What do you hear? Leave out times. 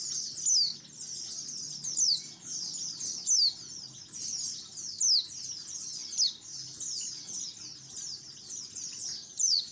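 White-eyes (pleci) calling without pause: a dense stream of short, high, falling notes.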